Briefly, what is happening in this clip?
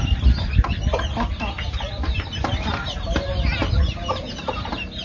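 A flock of chickens feeding: constant rapid high peeping from chicks.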